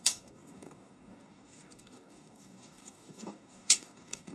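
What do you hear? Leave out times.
Kitchen knives peeling the skin off raw butternut squash wedges: soft scraping and cutting.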